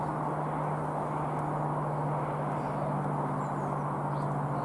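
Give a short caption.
Steady low drone of an approaching CrossCountry Voyager diesel train, still some way off, over a rumble of background traffic, with a few faint high chirps.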